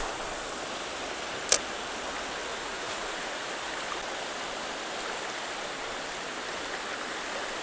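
Shallow river flowing over a rocky bed: a steady rush of water, with one sharp click about one and a half seconds in.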